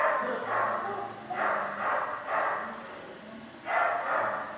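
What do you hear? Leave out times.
Dogs barking in short bursts in the shelter kennels.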